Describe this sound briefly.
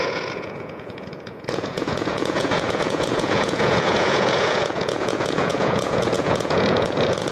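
Aerial fireworks going off in quick succession: a near-continuous run of bangs and crackling.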